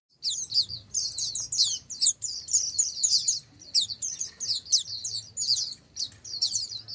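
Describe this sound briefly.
A flock of white-eyes (pleci) chirping together in a dense, continuous chatter of high, quick notes.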